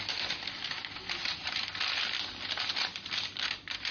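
A sheet of paper food wrap crinkling and rustling in irregular crackles as hands fold it over a pile of roasted nuts.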